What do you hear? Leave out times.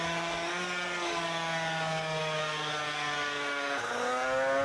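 A 188 cc twin-cylinder scooter engine on a chassis dynamometer makes two full-throttle pulls with its variator locked.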